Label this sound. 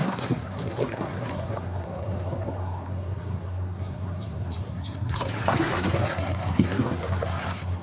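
kayak paddle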